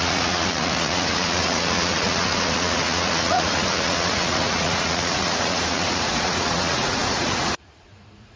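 Waterfall, a steady full rush of falling water close by, with a brief high note about three and a half seconds in. The rush cuts off suddenly near the end, leaving a much quieter background.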